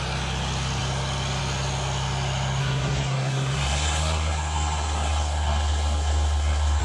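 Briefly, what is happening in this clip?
Big turbocharged diesel engine of an old wheel loader running as the loader drives slowly, with a high turbo whistle that rises and falls with the engine speed.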